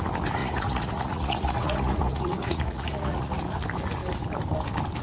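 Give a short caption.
Liquid poured from a steel bowl into a pot of simmering chicken curry, splashing and trickling over a continuous crackle of many small pops.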